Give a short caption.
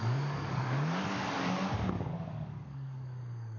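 Subaru WRX turbocharged 2.0-litre flat-four through an Invidia R400 quad-tip cat-back exhaust, pulling away as the car drives off.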